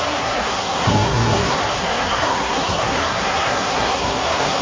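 Steady heavy rain hiss, with a brief low thump about a second in.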